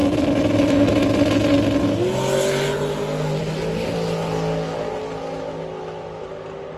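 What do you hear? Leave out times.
Drag cars' engines on a drag strip. A Nissan GT-R runs hard and fades as it pulls away.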